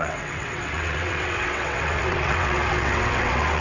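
A motor vehicle's engine running nearby: a low, steady rumble that grows louder from about a second in.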